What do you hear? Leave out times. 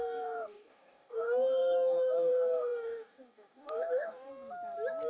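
White-handed gibbon whooping.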